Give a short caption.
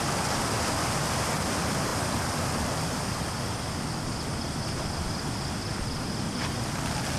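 Swollen river running high and fast over rocks and small rapids after a night of heavy rain: a loud, steady rush of water.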